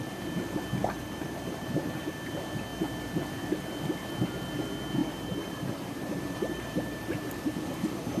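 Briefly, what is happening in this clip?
Water in an eel-rearing tank bubbling and splashing, a dense steady crackle of small splashes, with a faint steady high tone underneath.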